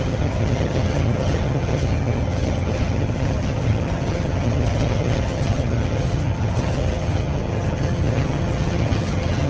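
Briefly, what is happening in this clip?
Tractor's diesel engine running steadily at a constant speed as the tractor drives along, a loud unbroken low drone heard from on board, with a light rattle over it.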